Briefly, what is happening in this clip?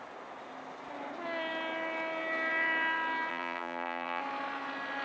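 A train horn sounds two tones.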